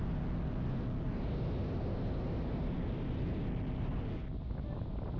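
Motorboat under way: the engine runs steadily with wind rushing over the microphone. The hiss lessens a little about four and a half seconds in.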